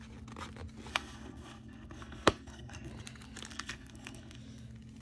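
A cardboard Magic: The Gathering Zendikar Rising Collector Booster box being opened by hand, with foil booster packs crinkling as they are pulled out. Scattered rustles and small clicks, with one sharp click about two and a half seconds in.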